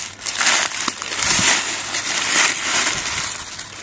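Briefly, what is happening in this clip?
Dry fallen leaves and twigs rustling and crackling in irregular bursts as a hand digs through the leaf litter and pulls up mushrooms.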